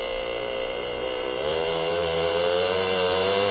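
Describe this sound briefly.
Traxxas Nitro Rustler RC truck's Pro.15 two-stroke nitro engine running.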